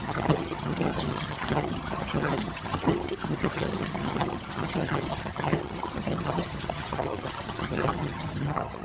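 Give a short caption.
Paddle blades dipping and splashing in calm canal water beside an inflatable kayak, in a dense, irregular patter, with wind on the microphone.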